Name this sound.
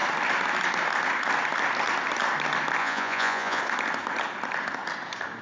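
applause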